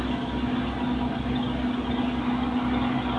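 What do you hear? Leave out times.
Landing craft's diesel engine running steadily: a constant hum with a low, even throb underneath.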